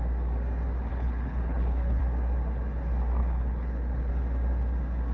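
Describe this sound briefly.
150 hp outboard motor running steadily as a low rumble, with water rushing past the hull.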